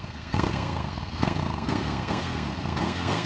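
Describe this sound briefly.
Ducati Scrambler 800's air-cooled L-twin through a Termignoni exhaust, running at standstill and revved repeatedly, the revs rising and falling in long sweeps.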